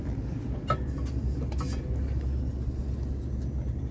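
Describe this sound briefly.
A boat's engine running with a steady low rumble, with a few light knocks over it.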